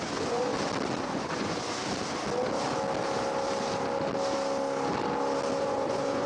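Motorboat engine running hard while towing, under heavy wind noise on the microphone and rushing wake water. A short rising tone comes about half a second in, and another about two and a half seconds in settles into a steady engine note for the rest.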